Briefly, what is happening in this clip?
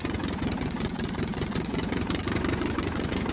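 Engine sound running steadily with a rapid, even chugging, from a toy radio-controlled backhoe loader.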